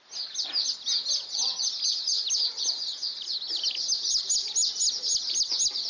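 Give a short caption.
Chickens calling.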